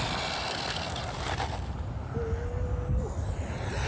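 Electric RC cars running on asphalt, with a faint high motor whine early on and a brief steady hum about two and a half seconds in, over an even outdoor rumble.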